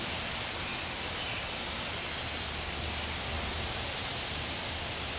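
Steady background noise: an even hiss with a faint low hum underneath, with no distinct handling clicks or knocks.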